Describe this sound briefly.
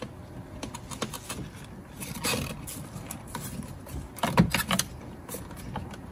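Plastic and metal clicks and knocks as a car door mirror is wiggled and pushed into its mounting in the door.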